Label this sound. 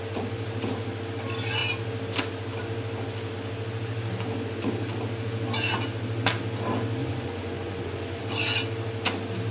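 spatula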